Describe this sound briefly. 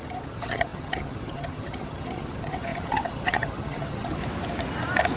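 A knife carving into tree bark.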